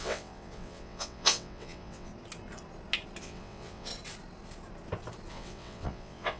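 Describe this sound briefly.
Eggs being cracked open with a kitchen knife: a series of sharp taps and clicks of the blade striking the shells, scattered irregularly.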